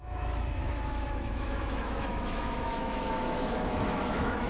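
A steady engine drone that starts a moment in, with a pitch that slowly falls, over a low rumble.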